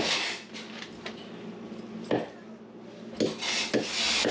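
Knife chopping chicken feet on a wooden chopping block: about five sharp chops, irregularly spaced, with a hiss under the first and the last few.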